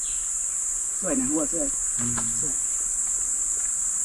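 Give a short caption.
Cicadas calling in chorus: a steady, high-pitched drone.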